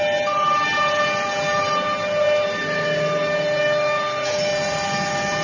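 A 1325 CNC router's water-cooled spindle whines at high speed as its bit cuts circles into a board. The whine is steady and made of several held tones over a cutting hiss, which turns brighter about four and a half seconds in.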